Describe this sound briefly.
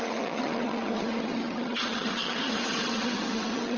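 Hockey sticks and pucks cracking on the ice and boards: several sharp knocks.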